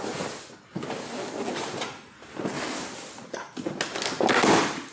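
Cardboard advent-calendar door and compartment being handled as a porridge cup is worked out of it: rustling and scraping of cardboard, then a quick cluster of clicks and knocks about four seconds in.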